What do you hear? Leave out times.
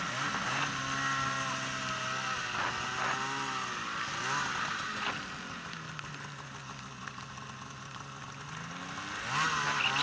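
Polaris RMK Khaos 850 snowmobile's two-stroke engine pulling through deep powder.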